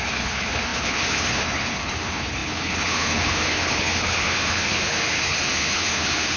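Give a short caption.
Railway track-laying machine's engine running steadily.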